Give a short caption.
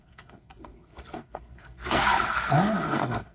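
Retractable load-space cover of a Mercedes E-Class estate being unhooked and rolling back into its cassette.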